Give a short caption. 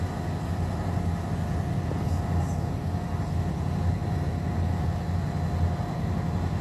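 Passenger boat's engines running, heard from on board: a steady low drone with a faint steady whine above it.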